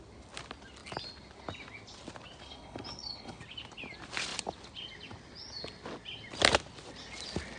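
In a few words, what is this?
footsteps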